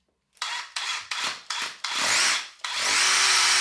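DeWalt SDS rotary hammer drill boring a 6 mm hole into a brick wall. It starts with about five short trigger bursts, then runs on steadily from a little before the end. This hole lands in a mortar joint, which the driller judges no good.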